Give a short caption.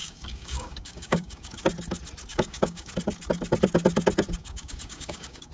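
Ratchet with a 7 mm socket clicking in quick regular runs as it loosens the bolt that holds the wiring plug into the ignition control module, with scattered knocks of the tool against the metal.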